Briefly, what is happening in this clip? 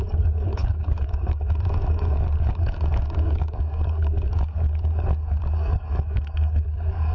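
Mountain bike riding down a dirt trail: steady heavy wind rumble on a handlebar-mounted camera's microphone, with many quick knocks and rattles as the bike jolts over bumps.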